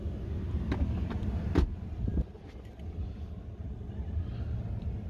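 Plastic clicks and knocks from a pickup's center-console storage tray and lid being handled, the loudest about one and a half seconds in, over a steady low cabin hum.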